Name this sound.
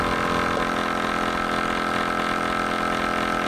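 air pump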